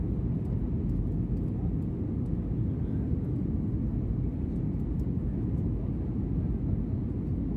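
Steady rumble of airflow and the CFM56 engines of an Airbus A320-214, heard inside the cabin from a window seat, deep and even throughout.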